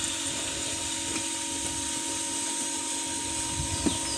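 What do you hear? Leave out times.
Water sloshing in a pot of dye as wet wool is handled.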